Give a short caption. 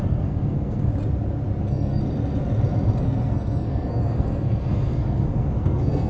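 Steady low rumble of car engine and road noise heard from inside the cabin of a moving car.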